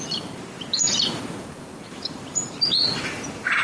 Calm Place: Birds Singing at Beytepe Campus Ankara,Turkey
Recorded at morning time in Hacettepe University, Beytepe Campus. Ankara, Turkey. Recorded with Electron i5 condenser mic via using by 2010 Mid Macbook Pro i7, Adobe Premiere Pro CS6.